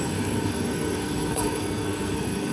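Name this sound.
kitchen utensils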